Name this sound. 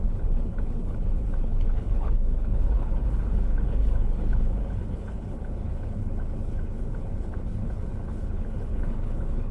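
car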